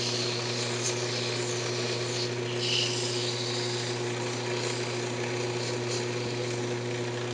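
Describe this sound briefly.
Scattered clicks and knocks of handling while the wood lathe is stopped.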